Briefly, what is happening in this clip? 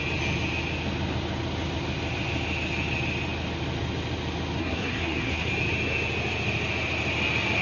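Mitsubishi Strada Triton's common-rail diesel engine idling steadily, still warming up from cold, heard from inside the cab.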